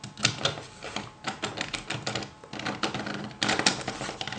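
3D-printed plastic parts clicking and rattling as a toothed plastic wheel is seated in its base and turned by hand. A rapid, uneven run of small ticks comes from the gear teeth, with one louder click about three and a half seconds in.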